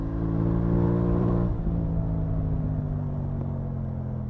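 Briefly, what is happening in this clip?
Aprilia Tuono 660's parallel-twin engine under way.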